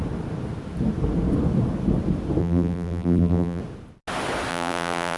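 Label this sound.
thunderstorm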